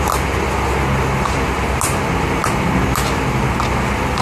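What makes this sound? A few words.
slime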